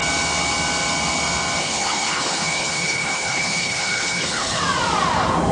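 Emco Maier ET-425 CNC turning center's spindles running at about 4,500 rpm with a steady whine of several tones. About four seconds in, the whine falls in pitch as the spindles spin down, leaving a lower steady machine hum.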